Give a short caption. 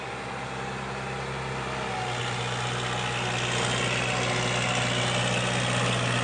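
45 hp Kubota tractor's diesel engine running steadily as it pulls a spring-tine cultivator through dry soil, not labouring under the load.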